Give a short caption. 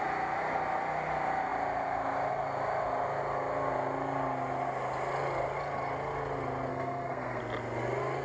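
Off-road 4x4 engine working under load up a muddy hill.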